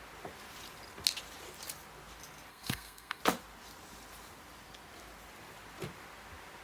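Clothes hangers clicking and knocking together as tops on hangers are set down on a counter and the next pair is picked up and held up. The loudest clicks come around two and a half to three and a half seconds in, with fabric rustling between them.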